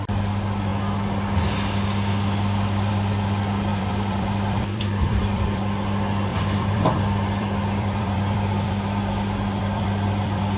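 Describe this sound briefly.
Steady low electric hum of a running oven, with a few sharp clinks and knocks of a metal baking tray being handled.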